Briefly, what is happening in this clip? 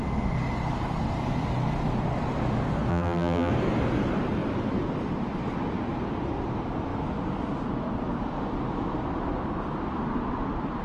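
Steady road traffic with cars passing.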